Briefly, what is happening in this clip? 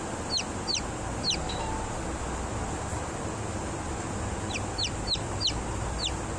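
Newly hatched Kadaknath chick peeping.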